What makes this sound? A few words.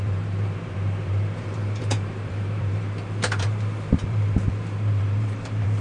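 tractor engine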